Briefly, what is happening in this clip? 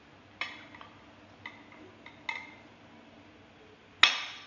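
Metal cutlery and dishes clinking: a fork and spoon tapping a glass plate, and a ceramic plate set down into it. There are five sharp, ringing clinks.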